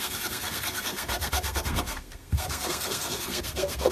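Lint-free nail wipe rubbed rapidly back and forth over a metal MoYou London stamping plate, cleaning off the polish: a faint, fast scrubbing. It pauses briefly a little over two seconds in, then resumes.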